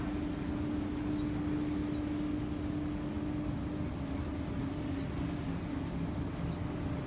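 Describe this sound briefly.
Profile sanding machine running: its row of motor-driven sanding heads with abrasive strips spinning, giving a steady machine drone with a constant hum.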